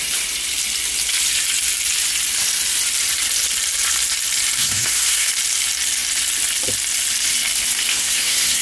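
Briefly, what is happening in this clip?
Slices of pork belly sizzling and spattering in hot fat in a frying pan, a steady hiss.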